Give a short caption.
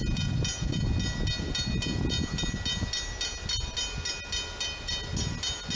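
Approaching freight locomotive's multi-chime air horn sounding long, long, short, long: the standard grade-crossing signal.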